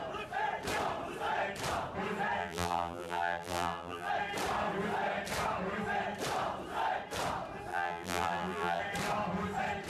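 A large crowd of Shia mourners doing matam: open hands strike bare chests in unison about twice a second, over the group's steady chanting voices.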